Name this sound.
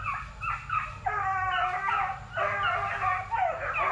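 hound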